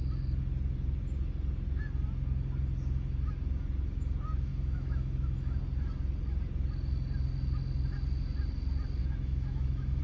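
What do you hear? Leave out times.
Canada geese with their goslings giving short, scattered calls over a steady low hum.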